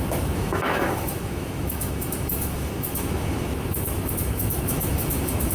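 Grooming scissors snipping through a Pomeranian's thick coat in quick runs of small high clicks, several cuts a second. A dog gives one short falling yelp about half a second in.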